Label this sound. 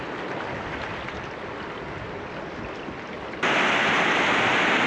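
weir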